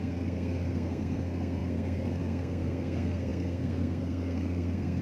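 Steady drone of a small high-wing propeller airplane in cruise, heard inside the cabin: an even low engine and propeller hum that holds level without change.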